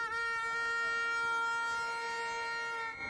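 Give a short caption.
Plastic stadium horn (vuvuzela-type) blown in one long steady note.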